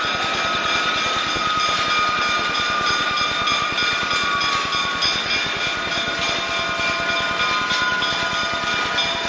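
Diesel switcher locomotive running as it hauls a coach and caboose slowly past, its engine giving a steady rapid low pulsing. Several high steady tones slide slowly down in pitch through it.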